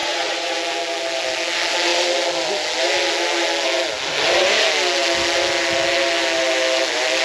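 Drone propellers whining at a steady pitch while it hovers, the pitch dipping and recovering as it adjusts, about four seconds in and again near the end.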